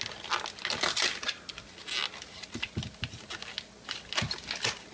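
Foil wrapper of a Pokémon trading-card booster pack crinkling and being torn open: a string of irregular sharp crackles, loudest about a second in and again near the end.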